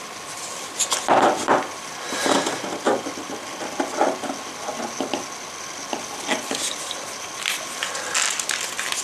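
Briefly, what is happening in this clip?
Scattered small clicks, scrapes and rustles of fingers working a cord and the plastic cap of a Water Wolf underwater camera housing.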